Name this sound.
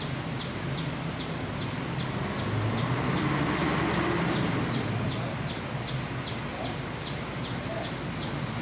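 chirping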